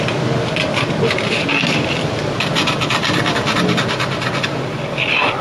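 Fine sandpaper rubbed against the worn metal contact of a mouse's micro switch, a faint rapid scratching in quick strokes, with one louder tick about five and a half seconds in. The sanding cleans the worn contact that makes the mouse double-click.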